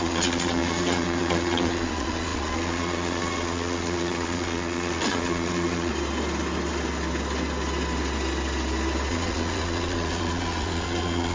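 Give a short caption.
Hitachi wheeled excavator's diesel engine running steadily under work while it digs and loads soil, with a few sharp knocks scattered through.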